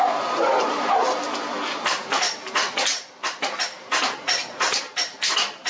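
Rapid hammer blows on a hot steel machete blade on the anvil, starting about one and a half seconds in, roughly four or five sharp strikes a second. A wavering pitched whine is heard before them.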